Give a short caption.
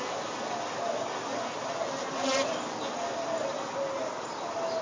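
Honey bees buzzing as they fly around the hive, the wingbeat drone swelling and fading as single bees pass close, over a steady background hiss.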